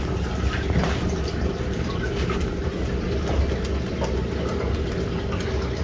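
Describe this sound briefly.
Reef aquarium's water circulation: water trickling and splashing with scattered small drips over a steady low hum of its pumps.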